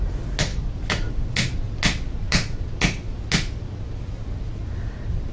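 Seven sharp clicks about half a second apart from a plastic glue bottle being knocked to bring slow-flowing glue down to its nozzle.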